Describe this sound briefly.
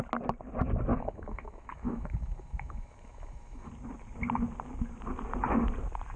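Heard from underwater in a swimming pool: muffled sloshing and gurgling of water stirred by a swimmer's movements, with low rumbles and scattered short knocks.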